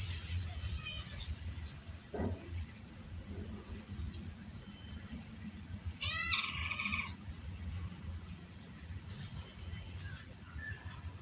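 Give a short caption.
Steady high-pitched drone of insects.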